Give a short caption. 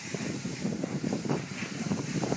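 SE&CR C class 0-6-0 steam locomotive No 592 working a train toward the listener: chuffing exhaust beats with hissing steam from around the cylinders, growing louder as it nears.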